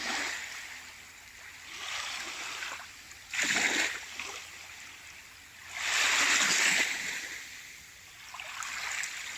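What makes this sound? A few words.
waves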